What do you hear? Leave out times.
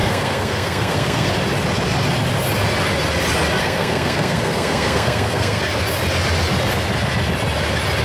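Norfolk Southern freight train of steel open-top hopper cars rolling past close by: a steady noise of steel wheels running on the rails that holds level throughout.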